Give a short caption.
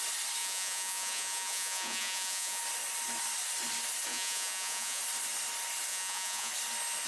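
Pet grooming dryer blower running steadily: a constant airy hiss with a thin, steady high whine.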